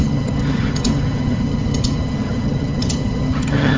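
A few faint computer mouse clicks, roughly a second apart, as code sections are collapsed in the editor, over a low steady hum.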